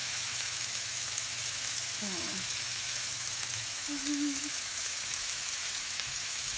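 Hash browns and sausage sizzling steadily on a hot griddle, with the occasional light scrape of a plastic spoon as sausage is spread over them.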